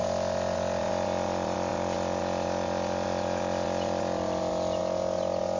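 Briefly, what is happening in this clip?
Spray gun hissing while an air compressor runs steadily, spraying finish onto wood.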